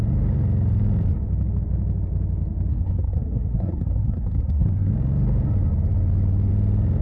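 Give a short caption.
Side-by-side UTV engine running at a low idle.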